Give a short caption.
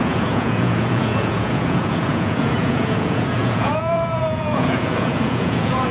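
Steady city ambience.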